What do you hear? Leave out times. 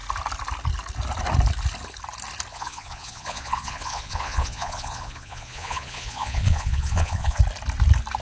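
Water trickling, with intermittent low rumbles.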